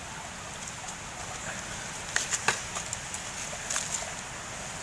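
Freshwater shrimp trap being handled: a few sharp clicks and taps, mostly between two and four seconds in, over a steady outdoor hiss.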